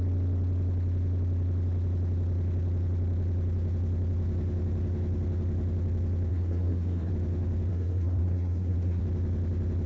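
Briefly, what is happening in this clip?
2007 Dodge Ram's 5.7 L Hemi V8 idling just after start-up, heard at the exhaust pipe through new DynaTech SuperMaxx long-tube headers, Magnaflow cats and a cat-back exhaust.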